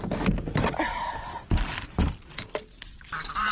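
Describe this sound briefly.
Hollow knocks and clunks of a plastic sit-in kayak and its paddle being handled at the water's edge.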